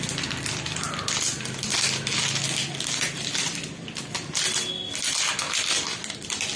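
Crinkling and rustling of a Cadbury Dairy Milk Silk chocolate bar's plastic wrapper as it is pulled open by hand, with irregular crackles throughout.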